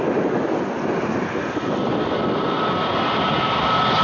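Airbus A321neo's Pratt & Whitney PW1100G geared turbofan engines running: a broad rumble with wind on the microphone. About halfway through, a steady high whine comes in over it.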